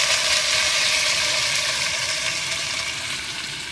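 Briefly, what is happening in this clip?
Tomato sauce poured into a hot pan of freshly fried sausage and bacon, sizzling loudly as it hits the hot fat.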